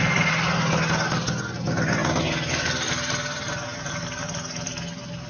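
An engine running steadily, a low hum under outdoor background noise.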